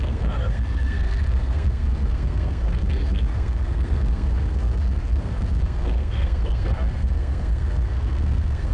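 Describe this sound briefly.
Loud, steady low rumble of wind on the microphone over a flowing river.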